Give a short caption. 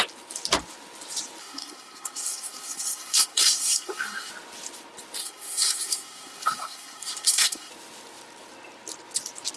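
A hand rummaging through bubble wrap in a cardboard box: scattered plastic crinkling and sharp clicks.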